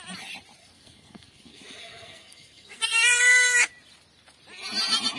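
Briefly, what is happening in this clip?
Goats bleating, a nanny goat with her newborn kids.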